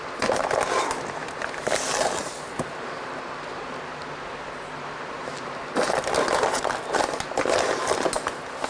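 A measuring cup scooping granulated sugar and pouring it into a plastic mixing bowl, in several short bursts of scraping and hissing.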